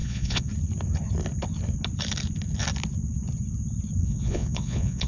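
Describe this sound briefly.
Crunching and chewing of crisp-fried rhinoceros beetles.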